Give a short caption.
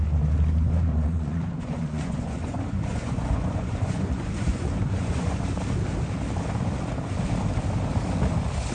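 Wind buffeting the microphone over choppy water splashing and lapping.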